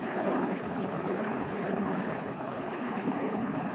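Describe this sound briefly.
Jet engines of a Boeing 787 airliner climbing out after takeoff.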